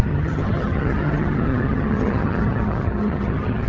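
Steady low rumble with a hiss over it, typical of wind on the microphone beside open water. A faint low hum from the passing freighter's diesel engines comes and goes in the middle seconds.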